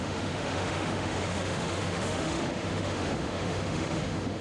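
Cat 320D L excavator's six-cylinder diesel engine running steadily while the bucket digs sand, under a loud, even wash of noise that swells and eases.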